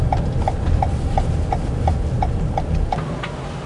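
Car turn-signal indicator ticking evenly, about three ticks a second, while signalling a right turn off the freeway, over low road and engine rumble inside the cabin; the ticking stops about three seconds in.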